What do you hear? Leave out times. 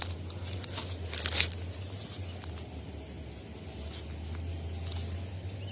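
Footsteps crunching over river gravel and cobbles, with irregular clicks of pebbles knocking together over a low steady rumble on the microphone. A faint steady high whine runs underneath.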